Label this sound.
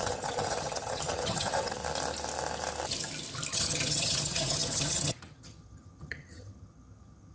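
water tap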